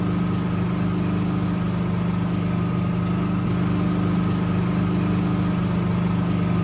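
Portable dual-fuel generator engine running at a steady speed, an even hum with no change in pitch.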